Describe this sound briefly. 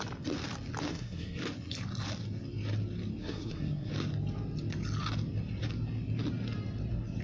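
Biting and chewing of white, snowball-like chunks of ice.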